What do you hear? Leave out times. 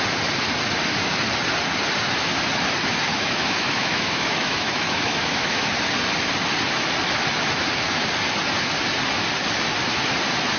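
Floodwater rushing in a torrent.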